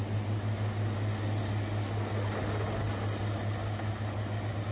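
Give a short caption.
Heavy diesel machinery of a whole-tree chipping setup, a Peterson 5900E chipper with a log loader and feeding machine beside it, running steadily with a loud, low drone.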